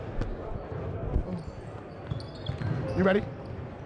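Basketballs bouncing on a hardwood gym floor during warm-up: a few separate thuds, the loudest about one and a half seconds in.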